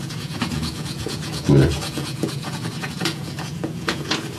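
Manual toothbrushes scrubbing teeth, a soft rasping brushing with a few small clicks. About two seconds in comes one short, low voiced sound, like a mumbled syllable through a mouthful of toothpaste.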